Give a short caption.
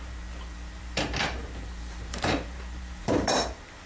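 Scattered metal clicks and knocks of the resizing die being turned and set in a reloading press.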